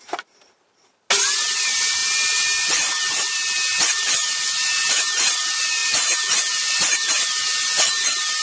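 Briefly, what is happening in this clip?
Table saw running while cutting half-lap joints in softwood timber.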